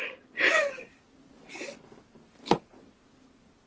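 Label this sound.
breathing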